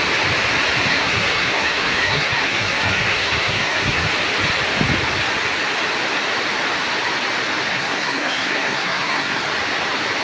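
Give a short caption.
Heavy rain falling steadily on a tropical forest canopy, a dense even hiss.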